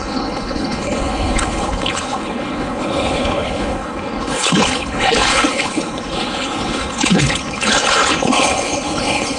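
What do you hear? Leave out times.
Canal water trickling and splashing as a fishing magnet and its wet rope are hauled out.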